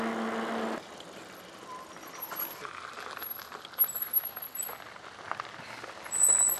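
Mukkpet Suburban e-bike's rear hub motor humming steadily, cut off suddenly about half a second in. Later, faint short high-pitched squeals from its disc brakes, the clearest near the end, a squeak that can be cured by cleaning the brake discs with isopropyl alcohol.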